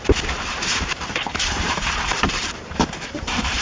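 Cloth rubbing over the painted steel back plate of an IBM Model F keyboard, with three sharp knocks of the plate against the wooden bench, the loudest about halfway through.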